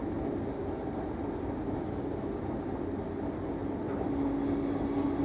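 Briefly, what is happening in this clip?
Class 313 electric multiple unit heard from inside the carriage while running along the line.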